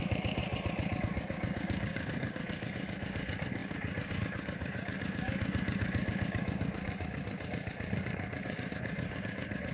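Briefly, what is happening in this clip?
A small engine running steadily at idle, with a fast even pulse.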